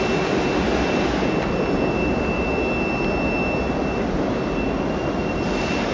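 Steady low rumble of a Bombardier R62A subway train approaching through the tunnel, with a thin, steady high-pitched whine throughout and a little more hiss near the end.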